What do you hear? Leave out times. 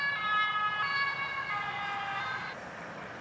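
Emergency vehicle siren alternating between two pitches over steady motorway traffic noise.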